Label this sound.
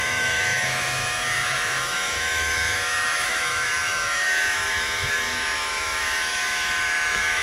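hair clippers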